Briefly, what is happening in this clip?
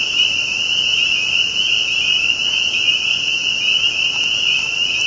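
Dense night chorus of frogs: a steady, high-pitched peeping trill of many overlapping calls.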